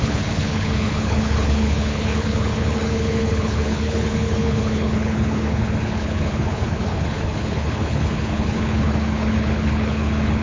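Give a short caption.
Hyundai R320LC-9 excavator's Cummins QSC diesel engine running steadily.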